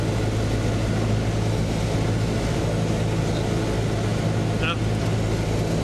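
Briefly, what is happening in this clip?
Cessna 172's piston engine and propeller droning steadily, heard from inside the cabin on final approach to land.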